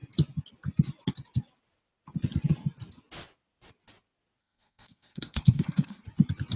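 Typing on a computer keyboard: quick runs of keystroke clicks, broken by short pauses, with a stop of about a second and a half in the middle before a longer run of typing.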